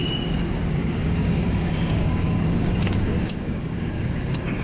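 A motor vehicle engine running steadily, a low hum that eases off after about three and a half seconds. A few sharp metal clicks come from the spanner working on the fork's bottom bolt.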